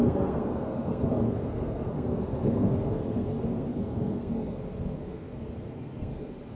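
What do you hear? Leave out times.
Thunder from a severe thunderstorm rumbling.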